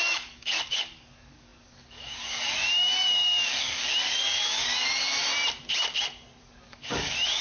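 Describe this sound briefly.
Cordless drill spinning a drill bit inside the slide-pin bores of a brake caliper bracket, cleaning the corrosion out of them.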